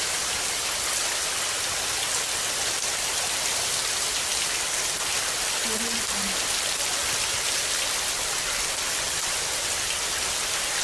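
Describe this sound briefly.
Heavy rain falling steadily on leaves and foliage: an even hiss dotted with the ticks of individual drops.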